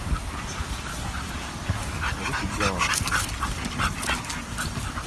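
A chow chow puppy and an adult beagle play-fighting: dogs panting, with short, irregular play noises.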